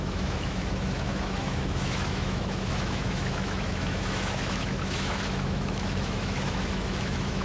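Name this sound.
ship engine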